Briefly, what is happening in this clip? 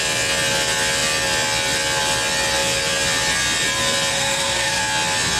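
Electric dog grooming clipper (Andis five-speed) fitted with a two guard, running steadily with an even hum as it is worked through the coat.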